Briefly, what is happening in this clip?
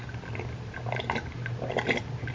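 Soft close-up eating sounds: chewing, lip smacks and finger-licking.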